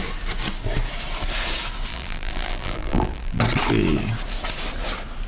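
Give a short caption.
Small cardboard card box being opened and handled: the cardboard rubs and scrapes.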